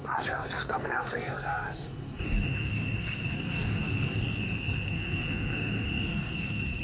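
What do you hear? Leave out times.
A steady high-pitched chorus of insects.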